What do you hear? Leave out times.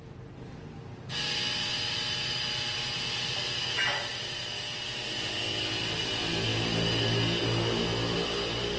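Handheld angle grinder grinding steel.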